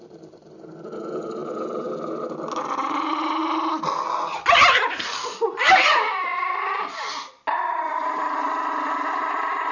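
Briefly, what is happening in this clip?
Old schnauzer growling in warning at being touched.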